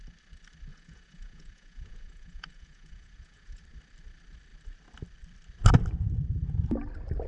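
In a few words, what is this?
underwater water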